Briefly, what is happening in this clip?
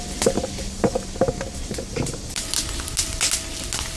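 A knife cutting cucumber and green pepper in the hand, with the pieces dropping into a stainless steel bowl: irregular crisp snaps and clicks, some leaving a short metallic ring from the bowl.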